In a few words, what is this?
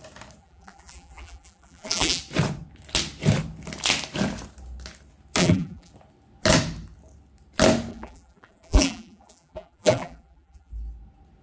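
slime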